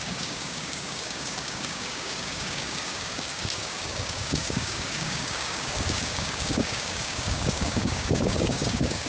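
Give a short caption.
Heavy rain falling steadily, hissing on the road and pouring off the edge of a corrugated roof.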